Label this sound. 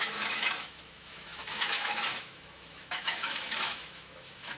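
hoe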